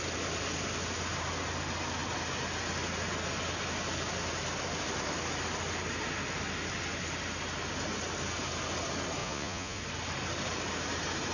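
Steady rushing noise of sea surf breaking on the beach, easing slightly about nine and a half seconds in.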